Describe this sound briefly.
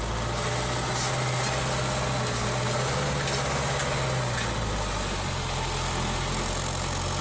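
Unimog diesel engine heard from inside the cab, running at low speed over rough ground, a steady low drone whose pitch shifts a little as the throttle changes.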